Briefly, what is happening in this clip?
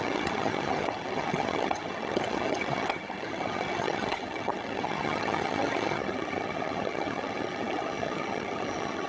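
Shallow stream running steadily over rocks.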